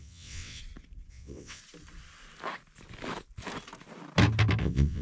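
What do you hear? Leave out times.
A storage box being tied down to a sled by hand with straps.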